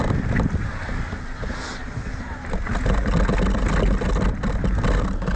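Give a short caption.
Mountain bike riding down a rocky dirt trail: tyres rolling and crunching over rock and dirt, with frequent sharp knocks and rattles from the bike over the bumps, and wind rushing across the microphone.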